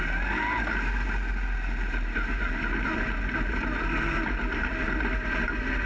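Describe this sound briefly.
Dirt-track race car engine running steadily, heard from inside the cockpit as the car rolls around the track.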